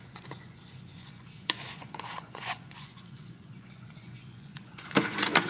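Small plastic jar of acrylic nail powder being handled: a few light clicks and taps, then a louder brief rubbing scrape about five seconds in as the jar is moved off the table.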